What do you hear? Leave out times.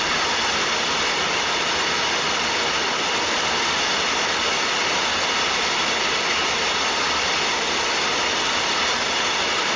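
Freight train passing at speed.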